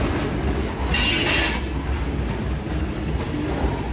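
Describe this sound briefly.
Freight train's covered hopper cars rolling past on jointed rail over freshly replaced ties: a steady rumble and rattle of wheels on rail.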